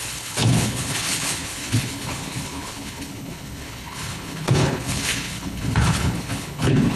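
Food and containers being put into an open refrigerator, knocking against its plastic shelves and drawers. There is a sharp knock less than half a second in, a louder one near the middle, and a quick run of knocks in the last two seconds.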